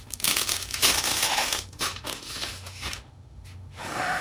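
Small plastic zip bags of round diamond-painting drills crinkling and crackling as they are handled, then a softer, smoother rustle near the end as the canvas is laid flat.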